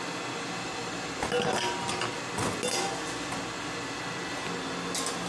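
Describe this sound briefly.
Kitchen utensils and dishes clinking and knocking while a cake is worked on: a few separate knocks.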